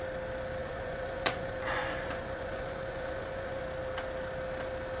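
One sharp click about one and a half seconds in and a few faint ticks later, as a hand tool works against a small laser module's housing to seat it in its mount. A steady high-pitched hum sounds underneath.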